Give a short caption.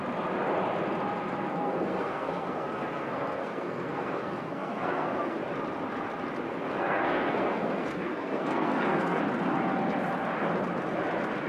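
Jet noise from an Airbus A321neo's Pratt & Whitney PW1100G geared turbofans on its takeoff, with a whining tone over the rush.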